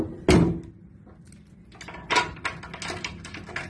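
A loud thump about half a second in, then a run of clicks and rustles from a phone being handled against clothing.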